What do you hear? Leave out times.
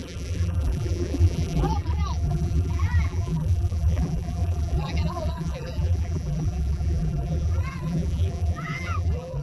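Boat engine running steadily with a low drone as the boat moves under way, over the rush of wind and water.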